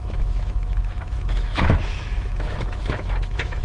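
Steady low hum of background noise with scattered soft clicks and a single louder bump and rustle a little under two seconds in.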